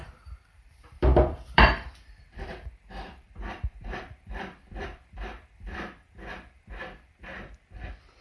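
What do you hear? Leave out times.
A metal grinding disc and its bolted clamp plate being taken apart on a wooden table after the glue under the new emery papers has set.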